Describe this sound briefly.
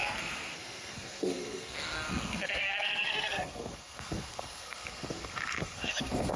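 Zwartbles sheep bleating several times, in wavering calls.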